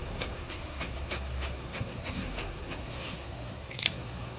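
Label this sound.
dog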